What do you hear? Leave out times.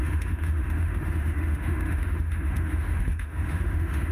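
Steady, loud low rumble of wind and road vibration picked up by a seat-post-mounted action camera on a moving bicycle, with frequent small ticks and rattles throughout.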